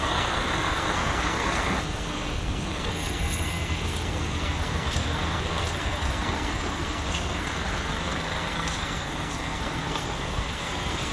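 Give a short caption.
Steady outdoor background rumble and hiss, with no single event standing out.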